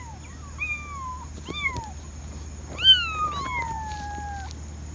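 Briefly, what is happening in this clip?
Kitten meowing over and over.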